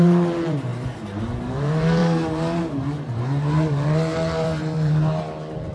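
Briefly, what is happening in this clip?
Desert Aircraft DA 200 twin-cylinder gasoline engine of a large aerobatic model biplane, running hard in flight, its pitch dropping briefly and climbing back again and again as the throttle is chopped and reopened through the manoeuvres.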